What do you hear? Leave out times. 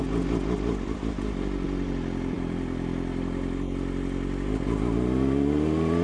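Stage-3 tuned Kawasaki Ninja ZX-6R's inline-four engine accelerating: a steady low note.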